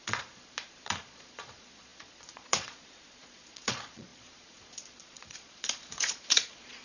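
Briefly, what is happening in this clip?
A plastic surprise egg being handled and unpacked by hand: scattered clicks of the plastic shell.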